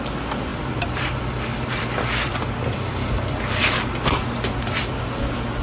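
Flour tortilla flipped in a dry nonstick frying pan: quiet rustling about four seconds in, followed by a single sharp tap, over a faint steady hum.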